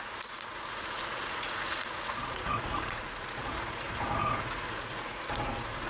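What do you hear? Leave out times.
Papdi (small flat dough puris) frying in hot oil in a metal kadai.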